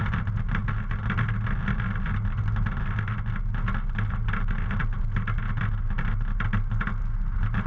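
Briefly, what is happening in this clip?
Luscombe light airplane's engine and propeller running steadily as the plane taxis across a grass runway.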